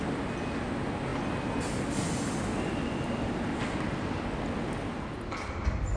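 Steady rumbling and noise of a train at a station platform, with a deeper rumble and a sharp knock about five and a half seconds in.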